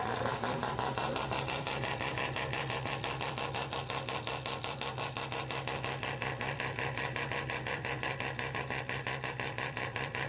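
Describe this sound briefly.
Mazda 13B peripheral-port rotary engine running with a loud, choppy pulsing idle.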